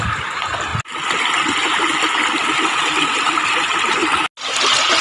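Shallow rocky creek running steadily over stones. The sound drops out briefly twice, about a second in and again near the end.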